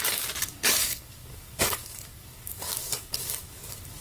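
Clear plastic poly bag crinkling and rustling as a folded cotton T-shirt is pulled out of it, with two sharp crackles about a half and one and a half seconds in, then only faint handling of the fabric.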